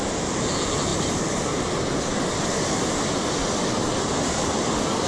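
Surf washing up on the beach: a steady, unbroken rush of breaking waves and wind.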